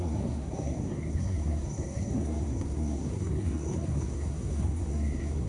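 A steady low rumble with a faint, even high-pitched pulsing over it, no distinct events.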